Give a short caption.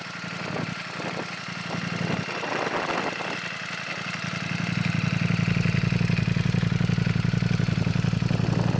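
Ducati Panigale V4's V4 engine running at a steady idle.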